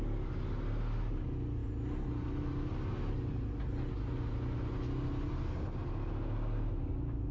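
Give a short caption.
Cummins X15 diesel in a Kenworth T800 dump truck, heard in the cab, accelerating up through the gears. The engine pitch and a high turbo whistle climb in each gear and drop at each upshift.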